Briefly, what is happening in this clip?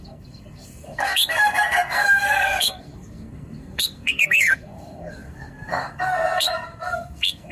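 Red-whiskered bulbul calling with short, sharp falling chirps, mostly in pairs.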